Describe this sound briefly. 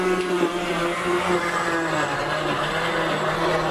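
Electric countertop blender running steadily, liquidizing chopped vegetables and water into a marinade.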